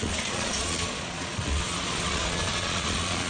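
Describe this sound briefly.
Footsteps going down a wooden staircase.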